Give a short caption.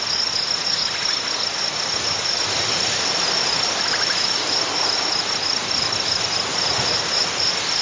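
Crickets chirping in a steady, fast-pulsing trill, over very strong wind blowing through prairie grasses.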